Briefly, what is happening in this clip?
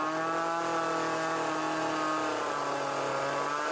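Small two-stroke chainsaw revved up and held at high, steady speed, its pitch dipping slightly now and then as it carves initials into an apple.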